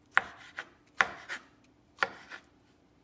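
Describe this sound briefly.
Kitchen knife chopping boiled eggplant into small cubes on a wooden cutting board.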